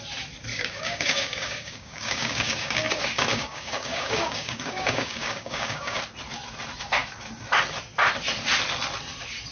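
Paper banknotes and a thin wrapping sheet rustling and crinkling as they are handled and folded, with two sharper crackles about seven and a half seconds in.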